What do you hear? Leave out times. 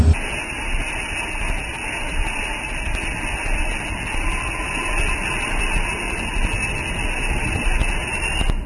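Railway locomotive's engine idling with a loud, steady, evenly pulsing low throb.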